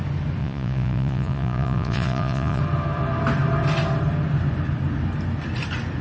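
Steady low rumble of city street traffic, with a faint squealing tone and a few sharp clicks and rattles between about one and a half and four seconds in.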